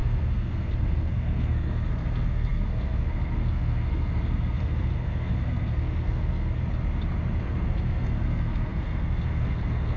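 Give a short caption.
Heavy truck's diesel engine, the Cummins ISX in a 2008 Kenworth W900L, running steadily as the truck drives slowly, heard from inside the cab as an even low drone.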